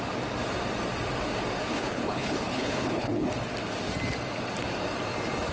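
Steady street traffic noise, with one brief loud sound a little past the middle.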